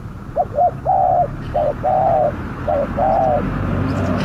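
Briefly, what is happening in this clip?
Spotted dove cooing: runs of short, repeated coos in several phrases with brief pauses between.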